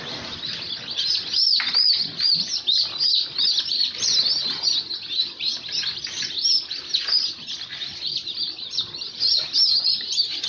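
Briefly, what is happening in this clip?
Many newly hatched chicken chicks peeping continuously in high, rapid chirps, with a few sharp knocks in between.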